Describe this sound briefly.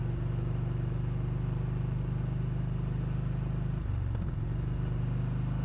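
Motorcycle engine running steadily under way on the road, heard from the rider's seat, its note dipping and picking up again a few times with changes of throttle.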